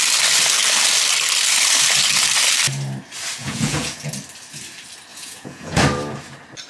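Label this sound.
frying, cutlery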